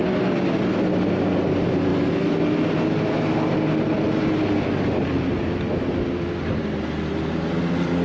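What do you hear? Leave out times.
Snowmobile engine running at trail speed, its pitch rising and falling with the throttle.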